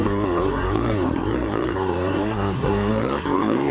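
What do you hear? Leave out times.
Yamaha YZ motocross bike's engine heard from on board, revving up and falling back again and again as it is ridden hard, its pitch climbing and dropping with the throttle and gear changes.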